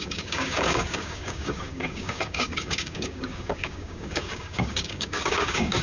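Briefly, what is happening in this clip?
Hand work on a car's carpeted floor trim panel: scattered clicks and knocks of a hand tool against plastic trim.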